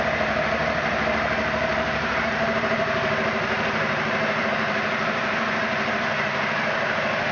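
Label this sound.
motorcycle engine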